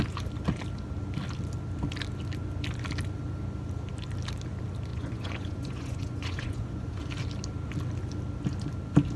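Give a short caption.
Rubber spatula stirring a thick, wet filling of chicken, frozen mixed vegetables and canned cream soups in a pie crust: faint, irregular squishing and scraping with small clicks.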